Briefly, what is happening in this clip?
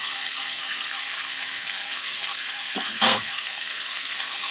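Onion scapes, eggplant and potato frying in oil in an open nonstick pan: a steady sizzling hiss.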